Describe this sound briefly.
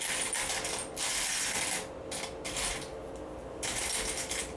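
A hand rummaging through a bowl of seashells and small stones, the shells and pebbles clattering and clinking against each other.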